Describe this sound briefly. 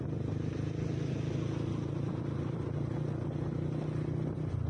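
Vehicle engine running steadily while cruising along a road, with road and wind noise.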